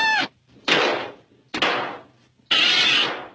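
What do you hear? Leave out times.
Cat meowing and yowling, about a dozen calls in quick succession. Some are long with a bending pitch, others short and harsh. A faint low hum runs underneath.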